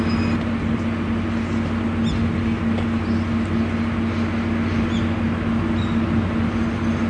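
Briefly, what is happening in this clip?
DE10 diesel locomotive's engine idling at a steady, unchanging pitch while the locomotive stands waiting.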